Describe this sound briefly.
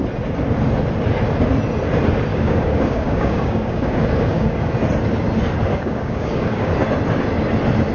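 Intermodal freight train rolling across a steel truss bridge.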